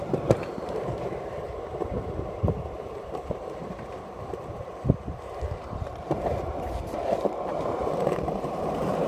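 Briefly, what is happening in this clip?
Skateboard wheels rolling over a concrete skatepark surface in a continuous rumble.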